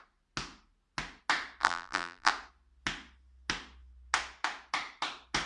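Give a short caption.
Body percussion: hand slaps on the knee and on the chest, playing two interlocking rhythms. The knee part beats out the rhythm of the tongue twister "Un plat blanc pla, ple de pebre negre està" while the other hand keeps the accompanying pattern, in repeating phrases with short pauses between them.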